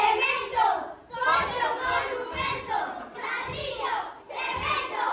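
Several children's voices shouting and calling out together, in loud phrases about a second long.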